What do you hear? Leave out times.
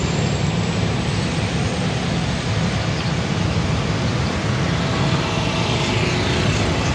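Turbocharged diesel engine of a homemade rice harvester running steadily at an even speed.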